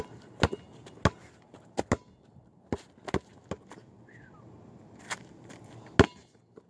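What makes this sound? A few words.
basketball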